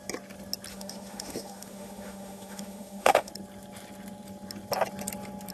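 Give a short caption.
Tools knocking and clinking against the bolts and flywheel of a Bukh DV10 marine diesel as the flywheel bolts are worked loose, about seven short sharp knocks at irregular intervals over a steady low hum.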